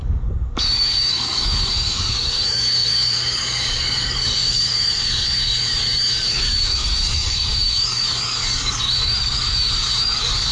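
Brazing torch flame hissing, cutting in suddenly about half a second in and then running steadily with a thin high whistle in it. The torch is giving a brazed joint on a refrigerant line extra heat so the solder seals all the way around.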